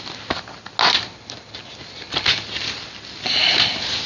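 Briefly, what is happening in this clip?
Plastic DVD case being handled and turned over in the hands: a scattered string of sharp clicks and taps, with several short bursts of plastic rustling and crinkling.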